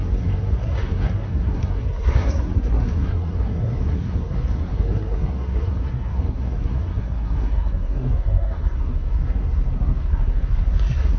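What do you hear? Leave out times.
Volvo B7TL double-decker bus heard from inside the lower deck while under way: the six-cylinder diesel and running gear give a low, steady drone.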